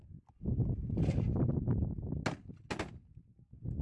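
Shotgun firing at a trap target: a sharp report about halfway through, then another crack under half a second later. Wind rumbles on the microphone throughout.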